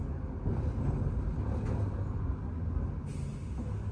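Streetcar running along its rails, heard from inside the car: a steady low rumble of wheels and motors.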